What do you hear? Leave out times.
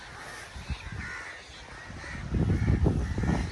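Crows cawing a few times in the background.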